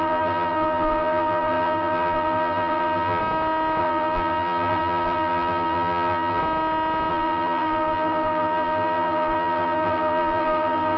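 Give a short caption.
Sonic Modell AR Wing's electric motor and propeller whining loudly at a steady, unchanging pitch, heard through the onboard camera over a rush of air noise: the wing is cruising at constant throttle.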